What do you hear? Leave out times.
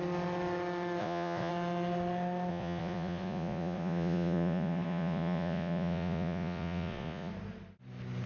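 Modified Ford Fiesta Zetec S four-cylinder engine running hard on a race track, its note climbing slowly as the car accelerates. The sound is heard in two separate passes.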